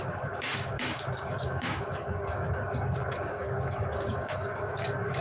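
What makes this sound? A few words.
coconut cracking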